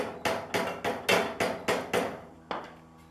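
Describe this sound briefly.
Hammer blows driving a screwdriver into the metal casing of an old tine shaft oil seal in a tiller's transmission housing.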